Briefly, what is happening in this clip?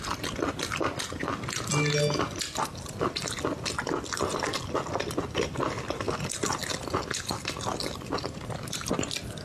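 Close-miked eating of mala spicy braised octopus: chewing and biting, with many short, sharp wet mouth clicks throughout.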